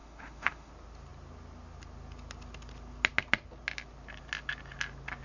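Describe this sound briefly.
Metal tweezers tapping and scraping inside small white plastic motor mounts, knocking leftover powder out of their square holes.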